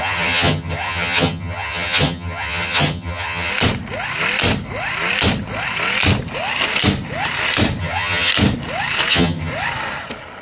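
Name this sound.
impact wrench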